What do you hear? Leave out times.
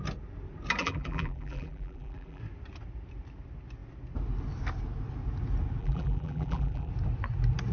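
Clicks, knocks and small metallic rattles of hands and tools working at a car's accelerator pedal assembly under the dashboard, over a steady low rumble.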